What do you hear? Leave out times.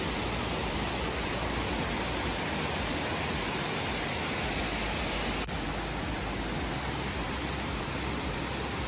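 Steady rushing of Mossbrae Falls, many thin spring-fed cascades pouring off a mossy cliff into fast river rapids over rocks.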